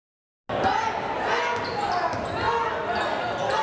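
Dead silence for under a second, then the sound of a basketball game in a gymnasium: crowd voices and shouting, with a basketball bouncing sharply on the hardwood floor several times.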